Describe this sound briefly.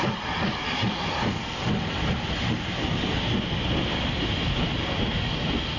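Coaches of a steam-hauled passenger train rolling past, their wheels clicking steadily over the rail joints.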